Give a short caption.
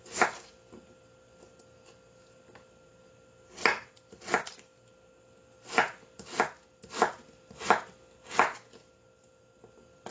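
Kitchen knife slicing through a Korean radish (mu), each cut ending in a sharp knock on the wooden cutting board.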